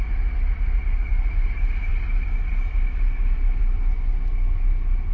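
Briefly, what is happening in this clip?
Steady low engine rumble from a passing container ship and the harbour tug running alongside it, with a high whine that sinks slowly in pitch.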